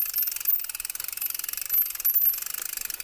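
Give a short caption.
Mountain bike rolling downhill over a rough dirt track, rattling and clattering continuously over the bumps as its tyres crunch on the loose soil.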